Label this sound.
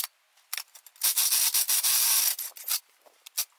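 metal scraping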